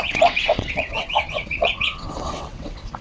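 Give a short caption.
Domestic goslings peeping in quick runs of short, high chirps, many birds at once, while the flock feeds.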